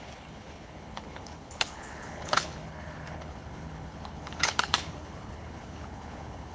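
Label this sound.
gunshot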